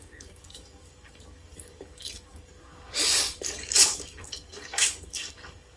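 A person slurping and chewing instant noodles: a longer, louder slurp a little past halfway, then a few shorter slurps and wet mouth sounds.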